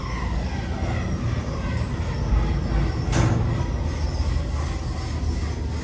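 OTIS GeN2 gearless traction lift travelling upward: a steady low rumble of the car in motion, with a whine falling in pitch over the first second and a single sharp click a little past halfway.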